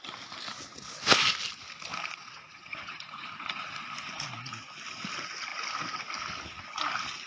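Muddy ditch water sloshing and gurgling as people wade chest-deep and feel for fish by hand, with one sharp splash about a second in.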